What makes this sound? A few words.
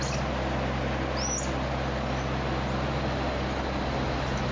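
squirrel monkey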